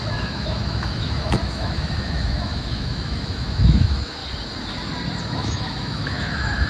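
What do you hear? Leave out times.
Steady, high-pitched insect chorus over a faint low outdoor rumble.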